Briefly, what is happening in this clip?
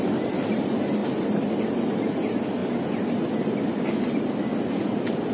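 Steady outdoor ambience: a constant high-pitched insect note over a soft low hiss, with a couple of faint short chirps.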